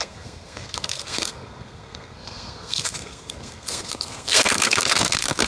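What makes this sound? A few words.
packaging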